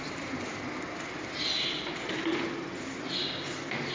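White plastic containers being handled as their lids are taken off, with two short high squeaks of plastic rubbing on plastic and a sharp click near the end.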